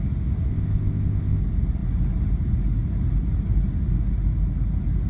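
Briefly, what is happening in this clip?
Steady low rumble of a Boeing 737-800 in flight on approach, heard inside the passenger cabin: its CFM56-7B engines and airflow over the fuselage, with no change in level.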